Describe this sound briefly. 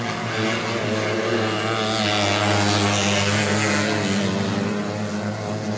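Several 600 mini sprint race cars running at high revs together as they race around the dirt oval, their engine notes wavering up and down as they pass.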